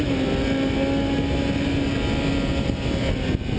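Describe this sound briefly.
Kawasaki Ninja 1000's inline-four engine under way at speed.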